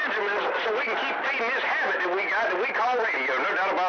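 A man's voice over a CB radio receiver: thin, band-limited radio speech that is not clearly intelligible.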